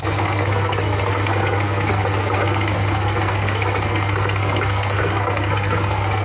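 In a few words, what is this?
lathe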